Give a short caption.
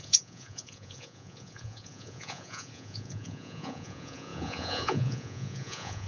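A ladle stirs thin, watery cooked black gram dal in a metal pot as the fried masala is mixed in. The liquid sloshes faintly.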